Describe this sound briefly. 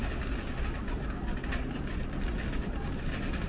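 Warehouse store ambience: a steady low rumble with indistinct shoppers' voices and scattered clicks and rattles.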